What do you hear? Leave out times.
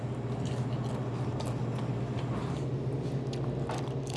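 A man chewing food with his mouth held close to a clip-on wireless microphone.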